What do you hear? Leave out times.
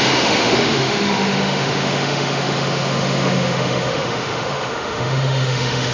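A 2002 Ford Thunderbird's 3.9-litre V8 starting.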